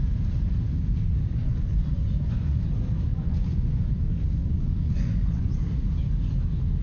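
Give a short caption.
Low, steady rumble of a nuclear test explosion on archival film footage, with no sharp blast onset.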